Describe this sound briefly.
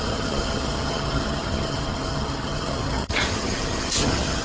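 Sharp clicks from a gas cooker's control knobs being turned.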